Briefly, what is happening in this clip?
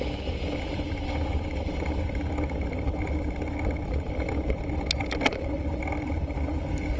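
Steady rumble of wind and road noise picked up by an action camera on a moving mountain bike, with passing road traffic.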